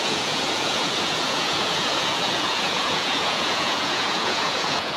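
Fast-flowing brown floodwater churning through a breached stream channel, a steady rushing noise.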